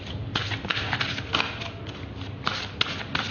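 A deck of angel oracle cards being shuffled by hand, with an irregular run of soft flicks and slaps of card against card.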